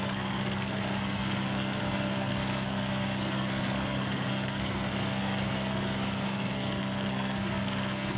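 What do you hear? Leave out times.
A boat engine running steadily at an even pitch.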